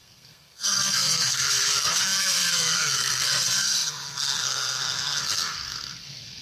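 Small handheld electric mini drill boring through a small PVC part, its motor whine wavering in pitch as the bit bites into the plastic. It starts about a second in, drops in level near four seconds and fades out a couple of seconds later.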